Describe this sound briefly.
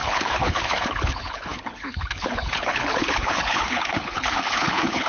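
A flock of domestic ducks and geese quacking and calling, mixed with water splashing as a Jack Russell terrier paws and digs in a tub of muddy water.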